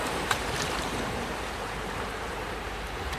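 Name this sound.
waves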